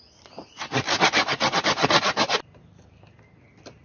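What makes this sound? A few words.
hand saw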